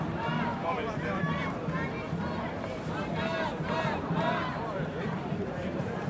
Jean Jaurès, All. du Président Franklin Roosevelt, Toulouse, France - covid 19
anti health pass event Toulouse Center
covid 19